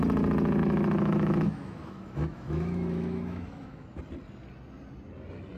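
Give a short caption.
Diesel engine of a heavily loaded dump truck running hard and loud as it comes down a steep dirt grade, its pitch slowly falling.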